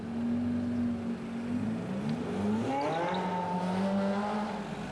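Porsche 918 Spyder's 4.6-litre V8 pulling away hard. The engine note holds steady for about two seconds, climbs for about a second and a half, then drops back to a lower held note that fades as the car moves off.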